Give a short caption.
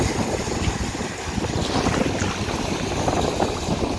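Wind buffeting the microphone over the steady wash of small ocean waves, with surges of surf as waves break on a rock breakwater and wash across the sand several times.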